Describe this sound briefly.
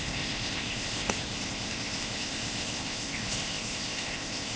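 Steady sound of water running and splashing in a vivarium's water section, as from a circulating pump or water feature.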